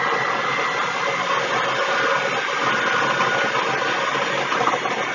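Electric stand mixer running steadily, its beaters creaming butter and shortening in a glass bowl; a little loud.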